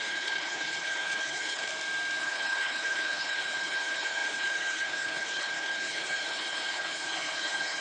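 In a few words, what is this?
heat gun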